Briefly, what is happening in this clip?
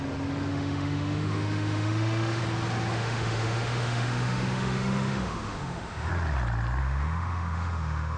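Four-wheel drive's engine running under load on a dirt track, its pitch rising and falling with the throttle.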